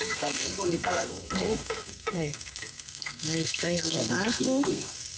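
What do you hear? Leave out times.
Beef strips frying in hot fat in a clay cazuela, sizzling.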